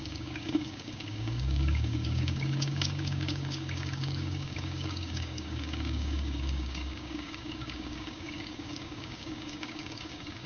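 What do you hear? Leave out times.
Thin stream of water trickling steadily from a bathroom faucet into the sink, with faint clicks of a cat lapping at the stream.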